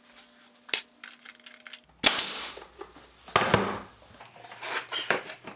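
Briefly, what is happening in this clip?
Workshop handling noise: four sharp, loud knocks or snaps, each with a short ringing tail, among lighter clicks and clatter as parts of a wooden shelf rack are handled.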